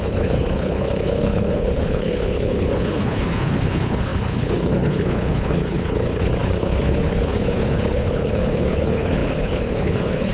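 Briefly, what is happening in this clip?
Minikart's Honda four-stroke engine heard onboard at racing speed, its note climbing as it accelerates and dropping off several times as it slows, over a steady rush of noise.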